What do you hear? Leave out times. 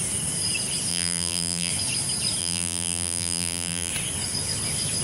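Outdoor rural ambience: insects drone steadily at a high, even pitch, with faint bird chirps scattered through.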